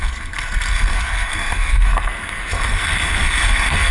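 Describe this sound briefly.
Mountain bike rolling fast down a dirt downhill trail: tyre noise and wind rush on a helmet-mounted microphone, with knocks and rattles from the bike over bumps.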